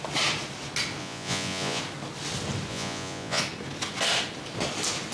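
Gypsum drywall being snapped and broken along knife-scored lines. About eight short, sharp cracks come at uneven intervals, the loudest at the very start and about four seconds in.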